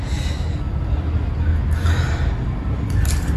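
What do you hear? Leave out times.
A person slurping and chewing spicy instant ramen noodles, with short hissy sucking sounds and clicks of the fork, and noisy breathing between mouthfuls from the chilli burn.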